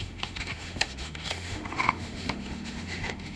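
Cardboard packaging rubbing and scraping as small nail-polish bottles are worked out of their box, with scattered clicks and taps throughout.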